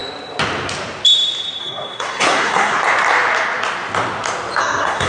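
Basketball game sounds: the ball bouncing on the court several times and short high squeaks of sneakers on the floor, with players' voices calling in the background.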